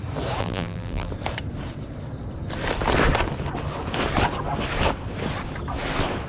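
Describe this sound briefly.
Water sloshing and lapping around a kayak as it moves, swelling several times, with scattered short knocks and clicks from handling the rod and gear on the hull.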